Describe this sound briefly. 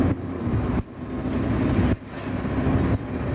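Car engine and road noise heard from inside the cabin while driving, a steady low drone. The sound drops off sharply several times and builds back up, as the engine does with gear changes.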